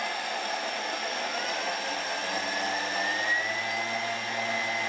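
Thermomix-style blender grinding pieces of caramelised nut praline into powder on the way to a paste, its motor whine slowly rising in pitch.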